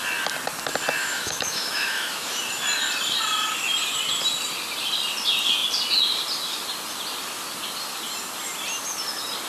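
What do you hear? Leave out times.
Small songbirds chirping and twittering in repeated bursts over a faint background hiss, with a few sharp clicks.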